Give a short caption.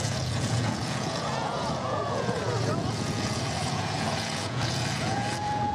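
Demolition derby pickup trucks' engines running, a steady mechanical noise, with crowd voices and shouts over it.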